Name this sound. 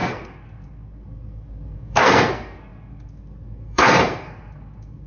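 pistol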